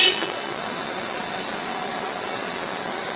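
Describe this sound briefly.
Forklift running.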